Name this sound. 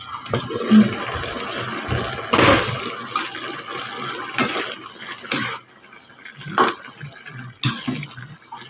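wok stirring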